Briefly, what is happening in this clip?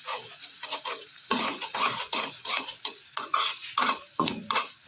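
Metal spoon scraping and clinking against a pan in quick, irregular strokes while stirring semolina being roasted in oil.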